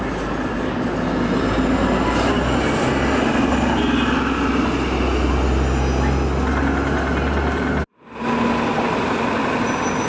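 City bus engine, an Orion V, pulling away from a stop: a low drone builds about a third of the way in and holds steady over the street's traffic noise. It cuts off suddenly near the end, and another city bus is heard idling.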